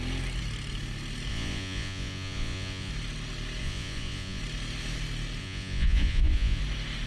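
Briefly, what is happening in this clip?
Polaris ATV engine running as it rides a muddy trail, its pitch rising and falling with the throttle, with tyres splashing through puddles.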